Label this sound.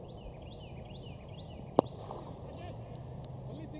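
cricket bat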